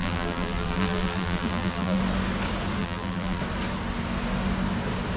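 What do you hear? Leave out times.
Steady low hum of a motorboat engine running, over general outdoor background noise.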